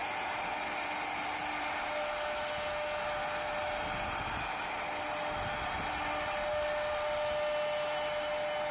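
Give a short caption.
CNC router spindle running and cutting wood: a steady, unbroken machine whine over a hiss of cutting noise.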